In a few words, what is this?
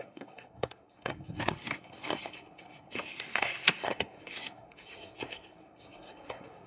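paper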